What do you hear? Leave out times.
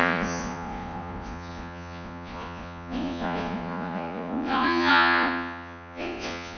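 Talk that the transcript does not catch, in two stretches.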